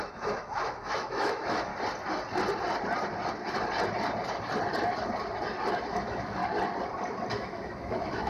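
Calcutta Tramways electric tram running along its track, its car body and wheels rattling with a quick, regular clatter over a steady rumble.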